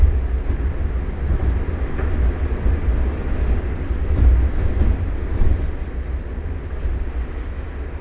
Ln., Sec., Zhongyang N. Rd., Beitou Dist - Typhoon
Strong wind hit the windows, Sony PCM D50 + Soundman OKM II
Beitou District, Taipei City, Taiwan